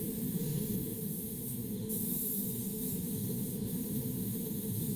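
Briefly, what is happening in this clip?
Gravity-feed airbrush spraying paint and clear coat onto plastic model parts: a hiss that grows stronger and weaker as the trigger is worked, over a steady low hum.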